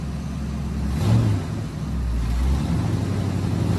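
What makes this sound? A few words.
car engine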